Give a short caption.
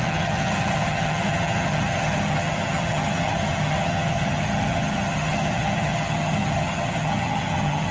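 Rice combine harvester's diesel engine running steadily as it cuts through the paddy, with a constant low hum.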